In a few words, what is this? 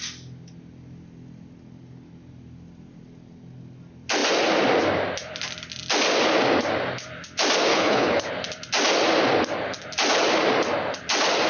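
rifle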